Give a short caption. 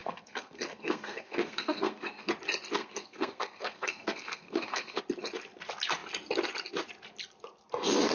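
Close-miked eating of jjamppong noodle soup: wet chewing with crisp crunches of bean sprouts.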